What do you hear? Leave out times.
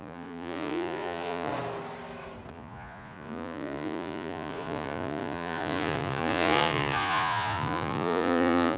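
A drift car's engine revving hard.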